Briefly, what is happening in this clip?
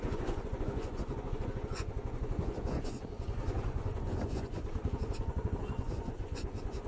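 Motorcycle engine running steadily while riding, its exhaust pulsing in a fast even rhythm, with a few short knocks along the way.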